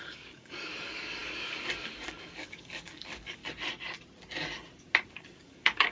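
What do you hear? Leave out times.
Plastic knife and fork sawing through a barbecued pork chop on a wooden cutting board: scraping and rubbing.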